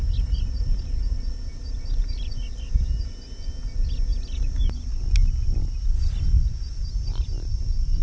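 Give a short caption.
Outdoor field ambience dominated by wind rumbling on the microphone, rising and falling in gusts, with scattered faint bird chirps and a steady thin high whine.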